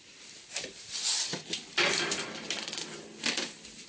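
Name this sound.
dog claws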